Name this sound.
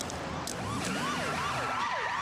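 police siren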